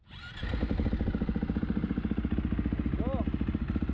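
A 2019 Husqvarna FC350's single-cylinder four-stroke engine idling with a steady, rapid beat, freshly started. The sound fades in over the first half second.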